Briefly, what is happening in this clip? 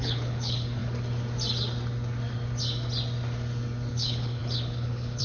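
Small birds chirping.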